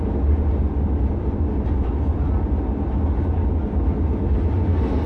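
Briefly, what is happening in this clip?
Blackpool Balloon double-deck tram 700 running along its track, heard from inside the front cab: a steady, loud rumble of motors and wheels on rail.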